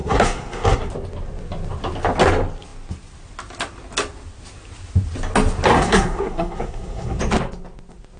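Doors of a 1957 Haack traction elevator opening and closing: a string of sliding and clunking metal knocks over several seconds.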